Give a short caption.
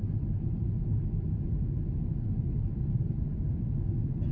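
Jet airliner cabin noise heard from a window seat while the plane is low over the city on approach: a steady low rumble of engines and airflow with a faint even hum of tones in it.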